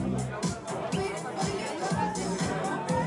berlin, lützowstraße: kumpelnest - the city, the country & me: partying people
partying people at one of the most famous bars/clubs in berlin
the city, the country & me: may 25, 2015
Berlin, Germany